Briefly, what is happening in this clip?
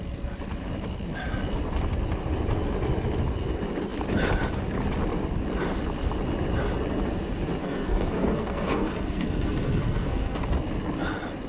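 Mountain bike descending a loose dirt and gravel trail: heavy wind rush on the microphone over tyres rolling on gravel, with frequent sharp rattles and clacks from the bike over bumps.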